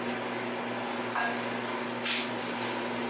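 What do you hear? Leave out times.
King trumpet mushroom slices frying in sesame oil in a non-stick pan over a gas burner: a steady hiss over a low hum.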